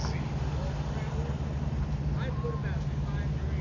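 Steady low rumble of an idling engine, with a faint voice in the background.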